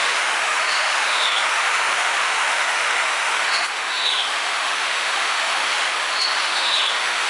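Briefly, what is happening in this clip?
Heavy rain falling steadily, a loud even hiss.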